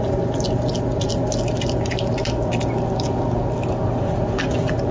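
Pomeranian puppy gnawing a hard treat: faint, irregular little crunches and clicks of its teeth, with one sharper snap about two and a half seconds in, over a steady low hum.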